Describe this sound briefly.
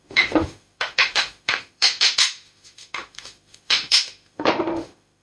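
Small cut-out wooden numerals being handled and set down on a wooden workbench.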